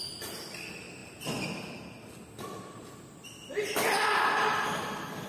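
Badminton rally: rackets striking the shuttlecock several times, about once a second, each hit ringing briefly in a large echoing hall. About four seconds in, a loud shout from a player rises over the play and then fades.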